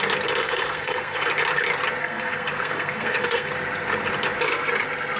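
Magnetic stir bar making strange noises in a round-bottom flask, irregular small clicks and rattles over the steady hum of the stirrer: a solid, sodium azide, is starting to form in the mixture and is catching the bar.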